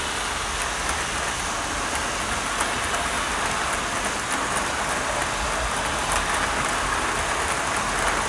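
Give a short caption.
00 gauge model A3 Pacific hauling a rake of eight teak coaches along the track: a steady hiss of wheels rolling on rail, broken by a few faint clicks, growing slightly louder as the coaches pass.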